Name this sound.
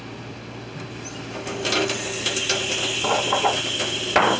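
water faucet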